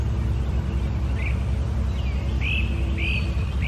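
A bird calling: a short chirp about one and a half seconds in, then a run of repeated chirps about two-thirds of a second apart through the second half, over a steady low outdoor rumble.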